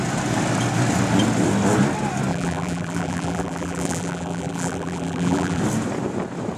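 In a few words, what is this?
race car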